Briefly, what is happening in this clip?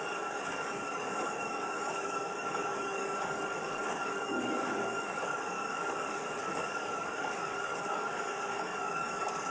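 Pocket-tissue automatic packing line running.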